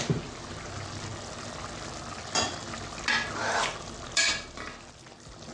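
A glass pot lid clinks as it is lifted off, then a metal spoon stirs the simmering beef stew, scraping and knocking against the pot three times, the third the loudest, over a steady sizzling hiss.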